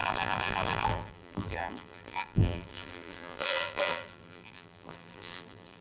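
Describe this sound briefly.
Sandpaper rubbing fast back and forth on the inner side walls of a wooden Remington 1100 shotgun stock, in three long bouts with short pauses between them, widening the opening so the stock fits.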